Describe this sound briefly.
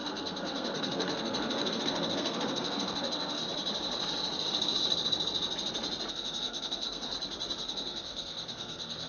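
Roundhouse Dylan garden-railway live steam locomotive running with a train of coaches: a rapid, steady chuffing exhaust with hiss.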